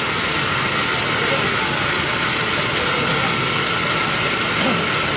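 A steady engine running with a constant hiss and a faint steady whine, holding one level throughout.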